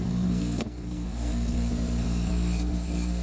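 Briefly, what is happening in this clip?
Bench grinder running with its wire wheel scrubbing rust off the forged steel head of an antique ice axe: a steady motor hum under a dense, hissing scrape of wire on metal.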